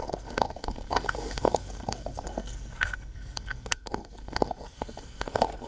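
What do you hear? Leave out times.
Border collie gnawing a bone: a dense, irregular run of sharp crunches and clicks of teeth on the bone.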